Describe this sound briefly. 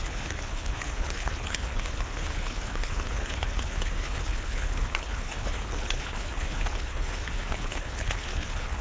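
Rain pattering and dripping on wet leaf litter and foliage.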